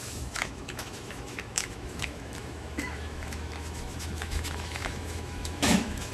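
Glue stick rubbing over folded paper, with light paper rustling and scattered small ticks and taps. One louder bump about five and a half seconds in.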